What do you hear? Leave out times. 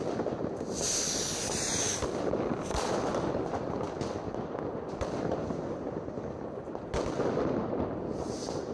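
Many fireworks going off in a dense stream of bangs and crackles.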